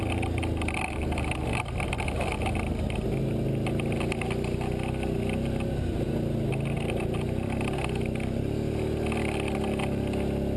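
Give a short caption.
ATV engine running under riding load on a rough dirt trail.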